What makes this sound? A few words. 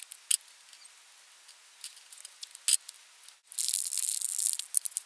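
workshop handling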